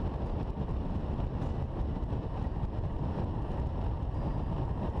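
A motorcycle being ridden at road speed: its engine running under heavy wind noise on the microphone, which together make a steady, even noise that is strongest in the low end.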